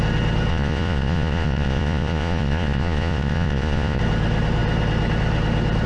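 Peterbilt 379's diesel engine idling steadily while its air compressor builds system pressure toward the governor's 120 psi cut-out.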